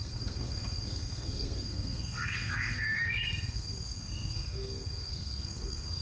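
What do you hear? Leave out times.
Steady, high-pitched insect chorus.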